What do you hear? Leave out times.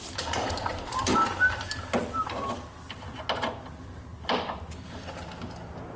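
Hand socket ratchet clicking in quick runs as bolts are run into the snowmobile's rear bumper.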